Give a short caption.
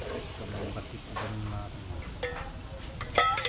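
Pig's blood mixed with vinegar sizzling as it is poured into a hot pan of leftover frying oil.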